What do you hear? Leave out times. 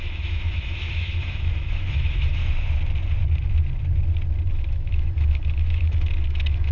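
Wind buffeting and road noise of a Hyundai Accent on the move, picked up by a GoPro Hero 4 suction-cupped to the outside of the car: a steady low rumble throughout.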